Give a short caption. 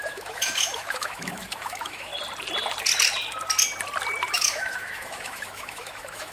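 Female pelatuk sampit, a small pied woodpecker, giving short, high, rapid rattling trills over and over, over a steady background hiss.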